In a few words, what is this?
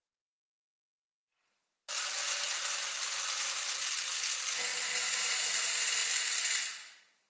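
cordless drill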